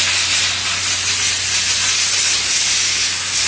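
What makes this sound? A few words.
hiss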